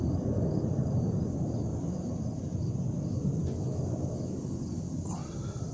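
Outdoor ambience: a steady low rumble of distant noise, with faint high chirps repeating about twice a second and one short chirp about five seconds in.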